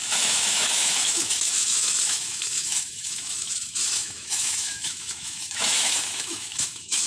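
Mango tree leaves and branches rustling in swells as a long pole is jabbed up into them, with two sharp knocks, one about a second in and one about six seconds in, over a steady high hiss.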